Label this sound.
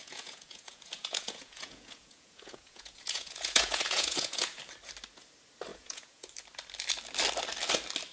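card pack wrapper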